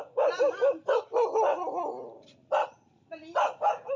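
A dog barking: a quick run of short barks in the first two seconds, then a few more further on.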